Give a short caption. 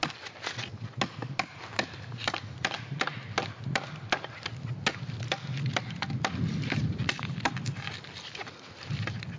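Dry firewood being chopped and split.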